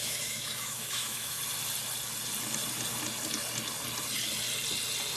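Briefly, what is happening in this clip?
Kitchen faucet running steadily, its stream of water pouring into a pot of meat and vegetables as the pot fills.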